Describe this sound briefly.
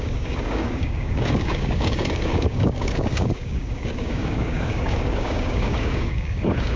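Wind buffeting the microphone of a camera riding on a Giant Trance 2 mountain bike, mixed with tyre noise on the dirt trail and sharp rattles and clicks as the bike goes over bumps.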